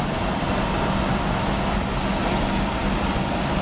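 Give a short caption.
Dodge D250 pickup running on wood gas, cruising at highway speed, heard from inside the cab: a steady engine drone under even road and wind noise.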